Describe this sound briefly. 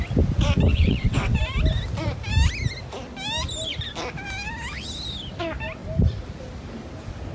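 Young macaque giving a run of high, wavering squeals that rise and fall in pitch, a baby monkey's crying, over the rustle and knock of tree branches being shaken.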